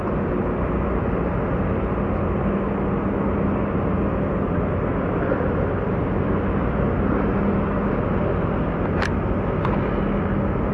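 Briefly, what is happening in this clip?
Small boat's engine running steadily under way, mixed with the rush of water along the hull.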